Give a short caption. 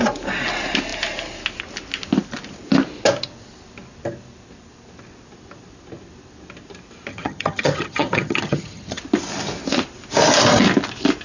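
Intermittent clinks and knocks of metal engine parts being handled and fitted during a trial assembly of a Sportster transmission into its case, coming in bursts with quiet gaps between.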